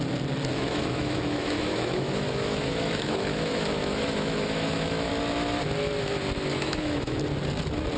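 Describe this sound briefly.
Dirt-track sportsman modified race car's V8 engine at race pace, heard loud from on board.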